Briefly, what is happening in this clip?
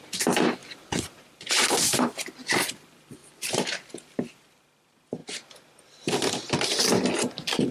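Thick cardboard game boards and box contents being handled: irregular rustles and soft knocks.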